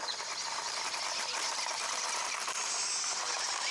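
Toy RC off-road buggy running across loose gravel: a steady hiss of tyres on stones, dotted with many small clicks of scattered gravel, growing louder as the car comes closer.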